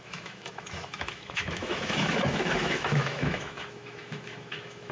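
Husky puppy growling in a rough, noisy stretch in the middle, about two seconds long, with light scattered clicks before and after.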